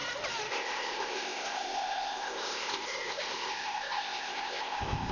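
Several electric radio-controlled racing monohull boats running flat out together, a wavering high whine of their motors and propellers over the hiss of spray. A low rumble comes in near the end.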